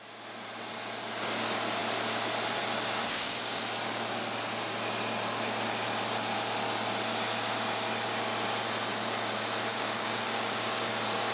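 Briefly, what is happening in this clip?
Ballast tamping machine running.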